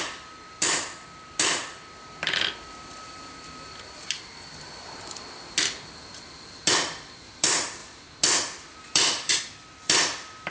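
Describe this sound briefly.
Hammer striking a steel punch to peen the rivets of a replaceable sprocket nose on a chainsaw guide bar, set in a riveting tool.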